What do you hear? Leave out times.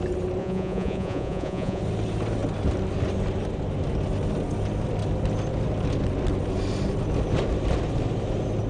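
Four-wheel-drive truck's engine running at low trail speed on a rough dirt track, with tyre noise and scattered knocks and rattles as it goes over bumps.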